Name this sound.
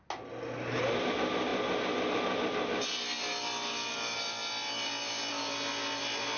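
table saw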